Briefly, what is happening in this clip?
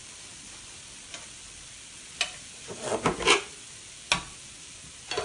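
Scattered sharp clicks, taps and short scrapes of kitchen utensils.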